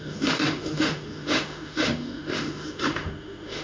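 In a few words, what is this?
chewing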